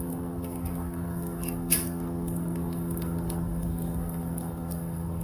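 A steady low mechanical hum with an even pitch, with scattered faint clicks and a sharper click about two seconds in.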